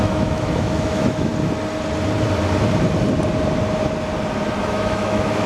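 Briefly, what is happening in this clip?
1997 Case IH 2188 combine's diesel engine running steadily.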